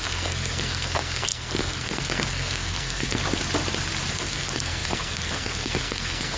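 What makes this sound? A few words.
rain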